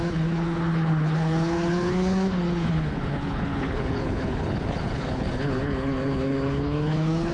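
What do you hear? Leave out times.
Racing kart engine heard from onboard, rising in pitch as it accelerates out of corners and dropping sharply when the driver lifts and brakes, several times over as the lap goes on.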